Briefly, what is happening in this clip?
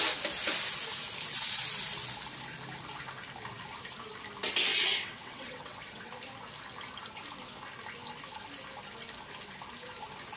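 Water boiling in a wok, splashing and sloshing as a metal ladle stirs instant noodles and bok choy and a plastic strainer basket scoops them out, with sharp clinks now and then.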